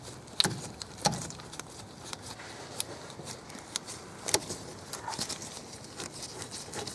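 Scattered light metallic clicks and taps at an irregular pace, from gloved hands unscrewing loosened rear brake caliper carrier bolts and handling the caliper, a little louder about half a second in and again around four seconds in.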